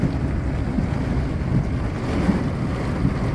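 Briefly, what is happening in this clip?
Storm wind buffeting a phone's microphone from the window of a slowly moving car: a steady low rumble with small gusts.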